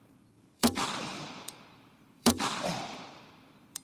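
Two pistol shots from a Glock built into a bong, about a second and a half apart, each followed by a long echo fading away. A faint light tick follows each shot.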